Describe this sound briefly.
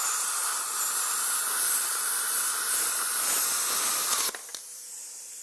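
Plasma cutter torch arc cutting through thick-wall 4130 chrome moly steel tube.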